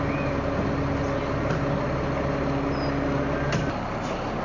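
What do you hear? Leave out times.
Tow truck's engine running steadily while the wrecker's hydraulic controls are worked.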